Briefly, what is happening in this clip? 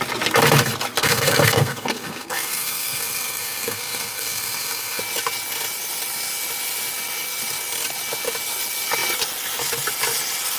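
Vacuum cleaner running with a steady hiss and a thin high whine, its brush nozzle working over the inside of an empty PC case.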